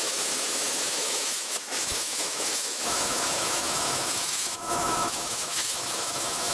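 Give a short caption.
Plasma cutter running steadily as it cuts through a rusty steel frame: a constant hiss of the air jet with a steady whine, broken by a few brief stops.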